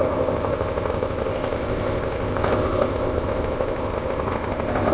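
BMW G 650 GS Sertao's single-cylinder engine running steadily at low revs as the motorcycle is ridden slowly, with a slight rise in engine note about four and a half seconds in.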